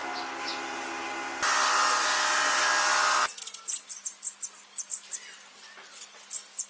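A steady drone of several held tones, louder from about one and a half seconds in, cuts off abruptly a little past the middle; after it, small birds chirp in short, high, rapid calls.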